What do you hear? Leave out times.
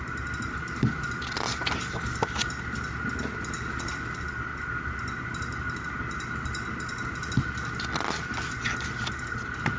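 Pages of a glossy album photobook being turned and handled, giving scattered short paper rustles and taps.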